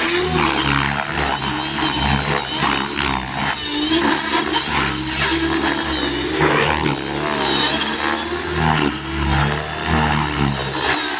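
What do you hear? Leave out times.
Radio-controlled helicopter in aerobatic flight: its motor and rotor blades run continuously, their pitch rising and falling over and over as it maneuvers, with a high whine running under it.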